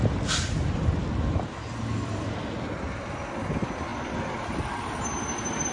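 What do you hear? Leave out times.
Fire engine's diesel engine running as the truck drives past and pulls in.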